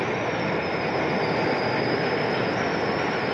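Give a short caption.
Heavy factory machinery running: a loud, steady din with a high squeal that wavers up and down in pitch.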